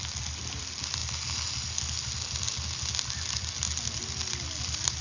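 Chicken yakitori skewers sizzling over charcoal on a small grill, a fine steady crackle and hiss of fat cooking. A steady low rumble runs underneath.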